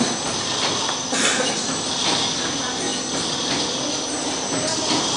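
Automatic plastic-bag cutting and sealing machine running steadily, the film unwinding off its roll, with a thin high whine over the machine noise and occasional short clicks.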